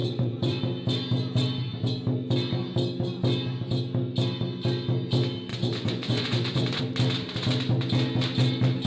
Pilgrimage group, In the temple